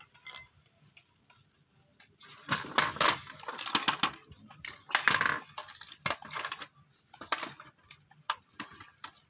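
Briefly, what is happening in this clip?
Cloth rubbing and scrubbing against the plastic inside of an opened cassette radio, a scratchy rustle broken by small clicks and knocks of the casing.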